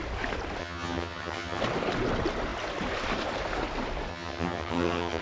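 Seawater lapping and splashing in small, irregular crackles, over a low rumble of wind on the microphone.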